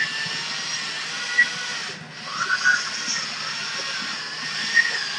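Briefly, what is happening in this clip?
Dagu RP5 tracked robot chassis driving about, its small electric drive motors and gearboxes whining, the pitch gliding up and down as speed changes under proportional tilt control.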